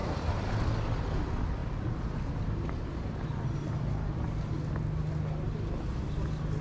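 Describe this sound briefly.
Steady city street traffic noise, heaviest in the low end.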